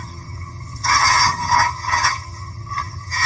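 Hornby W1 model steam locomotive, standing still, giving several short steam-like hissing bursts every second or two over a steady low hum.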